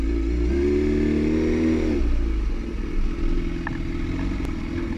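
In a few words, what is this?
motorcycle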